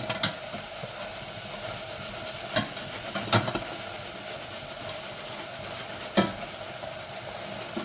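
Potato chips deep-frying in a saucepan of hot oil, a steady sizzle as moisture cooks out of freshly added thin chips. A slotted spatula swishes the oil around and knocks against the metal pan several times, most sharply about 2.5, 3.4 and 6.2 seconds in.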